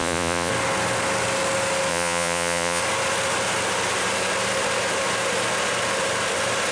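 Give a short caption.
Kohler 125RZG generator set's GM 8.1-litre V8 natural gas engine running steadily at constant speed, with the rush of its spinning radiator fan.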